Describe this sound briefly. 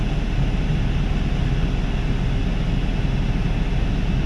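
Isuzu 2DG-LV290N3 (Erga) city bus's diesel engine running steadily, heard from inside the passenger cabin: an even low rumble with a faint steady hum over it.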